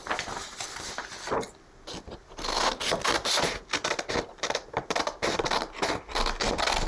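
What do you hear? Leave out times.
Scissors snipping through graph paper glued onto a sheet of computer paper, in runs of quick cuts with short pauses between them.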